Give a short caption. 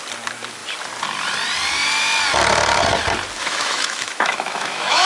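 Handheld electric power tool running. Its motor spins up with a rising whine and ends in a short, loud burst of noise.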